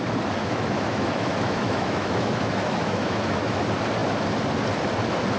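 Snowmelt waterfall rushing over rocks: a steady, even roar of falling water.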